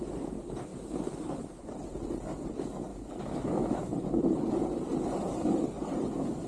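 Edges sliding and scraping over groomed piste snow as the rider descends, a rough, continuous hiss that grows louder and stronger in the second half, mixed with wind buffeting the microphone.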